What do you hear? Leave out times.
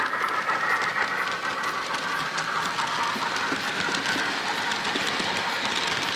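Model LNER P2 steam locomotive's DCC sound decoder playing steam running sounds through its small speaker, fading as the locomotive draws away. The model coaches' wheels give a light clickety-clack over the rail joints.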